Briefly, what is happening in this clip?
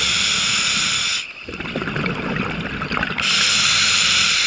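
Scuba breathing through a regulator underwater.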